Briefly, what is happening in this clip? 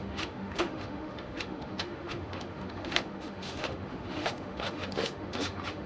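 Close-up mouth sounds of eating: chewing and lip-smacking in a string of irregular wet clicks, over a steady low hum.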